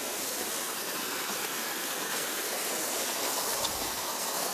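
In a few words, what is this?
stream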